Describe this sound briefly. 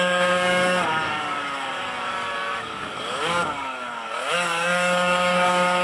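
Small two-stroke pocket bike (minimoto) engine under hard riding. The revs climb and hold high in four surges, falling away between them as the throttle is closed.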